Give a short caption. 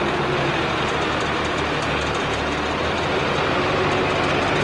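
Diesel tractor engines running steadily in a farmyard as a front-loader tractor works loading dung into a muck spreader.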